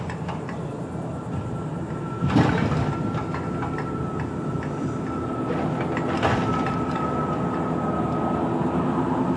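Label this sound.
grapple truck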